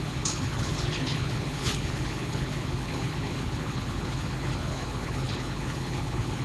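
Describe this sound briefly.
Excavator's diesel engine running steadily with a low hum, with a few light clicks.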